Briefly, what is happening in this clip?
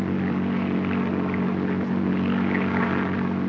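Propeller airplane engine droning steadily in flight.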